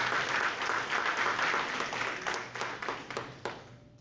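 Audience applauding at the close of a speech, the clapping thinning out and fading near the end.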